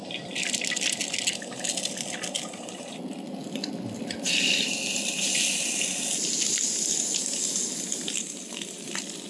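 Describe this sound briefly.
Propane camp stove burner running with a steady low rush.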